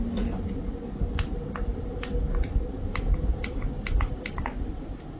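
A string of about ten faint, sharp plastic clicks and taps from fingers handling a 1st-generation Apple TV remote, starting about a second in.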